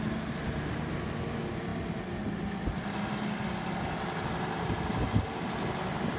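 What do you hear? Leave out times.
Heavy diesel service truck driving off, its engine note rising and falling through gear changes.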